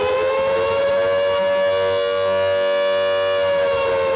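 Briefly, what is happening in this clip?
Emergency alarm tones.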